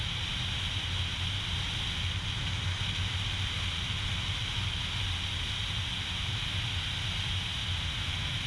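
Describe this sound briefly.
Motorcycle engine pulling away.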